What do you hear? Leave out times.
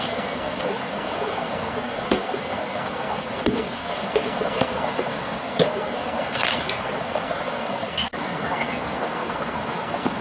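Steady rush of a shallow, rocky stream.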